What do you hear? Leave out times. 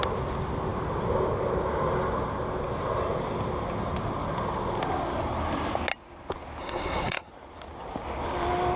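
Wind and clothing rustle on a body-worn camera's microphone as the wearer moves about.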